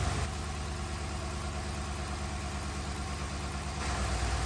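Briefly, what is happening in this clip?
Dodge Charger R/T's 5.7-litre Hemi V8 started on fresh oil just after an oil change.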